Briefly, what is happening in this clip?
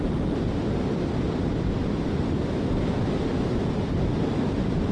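River water rushing over rock rapids, a steady rushing hiss mixed with wind buffeting the microphone.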